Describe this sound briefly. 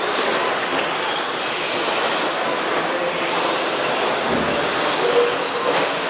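Several RC stadium trucks racing together: high-pitched motor whines rising and falling as they speed up and slow down, over a steady rush of running noise.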